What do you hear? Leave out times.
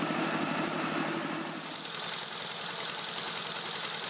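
Stationary engine running steadily as it drives a belt-driven generator that powers a newly installed submersible well pump for its first test.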